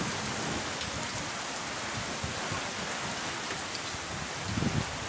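Heavy rain pouring steadily, with a brief low rumble about four and a half seconds in.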